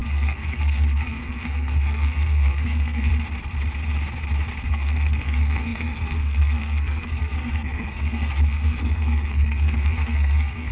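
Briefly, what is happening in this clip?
Motorcycle riding along at a steady speed: engine running and wind rushing past the microphone, a steady low rumble throughout.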